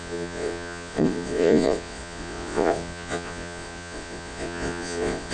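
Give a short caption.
Scattered light taps and knocks of plywood model-boat kit parts being handled and pressed together on a wooden table, with the occasional rub of hands on the wood. A faint steady high-pitched whine runs underneath.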